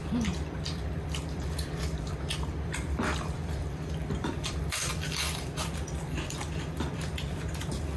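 Eating sounds from a meal of rice, dal and pickle: chewing and scattered small clicks and taps, with one sharper click about four and a half seconds in. A steady low hum sits underneath.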